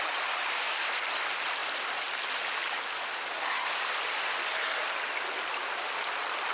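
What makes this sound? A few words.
surf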